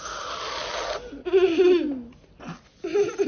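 Aerosol can of whipped cream spraying into an open mouth: a steady hiss lasting about a second. Laughter follows, with more near the end.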